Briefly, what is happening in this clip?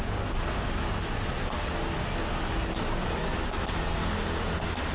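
Computer mouse button clicking, about a dozen sharp clicks, most of them in quick pairs, over faint low background noise.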